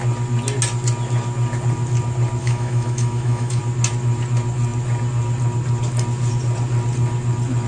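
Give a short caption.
A steady low hum with a fast pulse runs throughout. Over it come a few faint sharp clicks of a spoon and fork against a plate as the noodles are eaten.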